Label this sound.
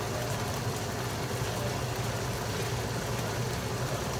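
frying chicken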